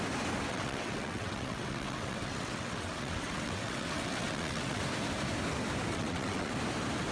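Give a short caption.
Ocean surf breaking and washing up a sandy beach.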